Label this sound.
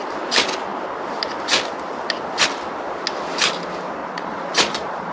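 fire steel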